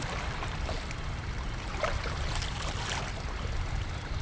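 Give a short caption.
Wind rumbling on the microphone over choppy water slapping and splashing against the side of a small fishing boat, with scattered light knocks.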